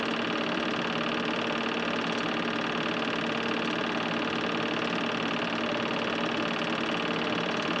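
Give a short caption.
Home-movie film projector running with a steady mechanical whir.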